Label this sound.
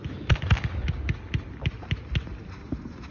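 fireworks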